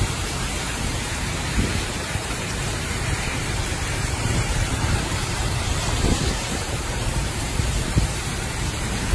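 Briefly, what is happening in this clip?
Heavy rain pouring down steadily on a flooded road.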